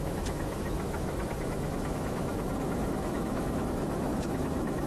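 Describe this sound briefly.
Distant twin-engine jet airliner on final approach.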